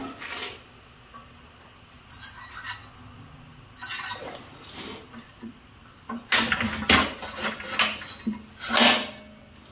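Steel feeler gauge blade scraping and clinking against the steel upper slider and rollers of a John Deere New Generation float ride seat, worked in and out of the gap to check for about ten thousandths of clearance. Scattered light scrapes at first, then busier, louder scraping from about six and a half seconds in, with the sharpest clink near the end.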